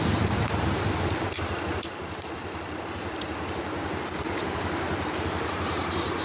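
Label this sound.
clicks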